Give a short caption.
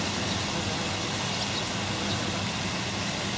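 Steady outdoor background noise: an even hiss with a low hum under it, and a few faint, short high chirps scattered through it.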